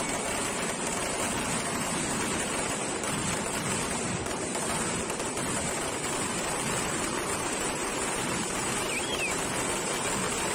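Firecrackers going off at close range in a continuous, dense din with no gaps, loud and even throughout.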